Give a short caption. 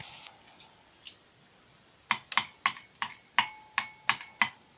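Metal spoons clinking and tapping against a glass bowl while blue colorant is stirred into white PVA glue.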